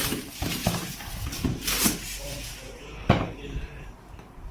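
Cardboard router box being handled and turned over: irregular rustling and scraping with a few knocks, the sharpest about three seconds in, then quieter.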